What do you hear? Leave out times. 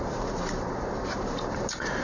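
Tarot cards handled by hand, one card set down and the next picked up: a few light clicks and slides of card stock.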